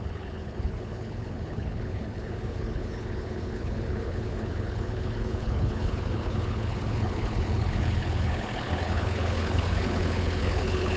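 WWII-era military jeep's four-cylinder engine running at low speed as it drives up and passes close by, growing louder toward the end.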